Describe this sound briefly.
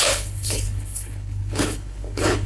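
Crunchy bites into a piece of raw red bell pepper.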